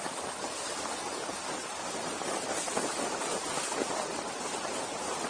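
Wind rushing over the microphone on a fast downhill ride: a steady rushing noise full of small crackles from gusts, growing slightly louder toward the end.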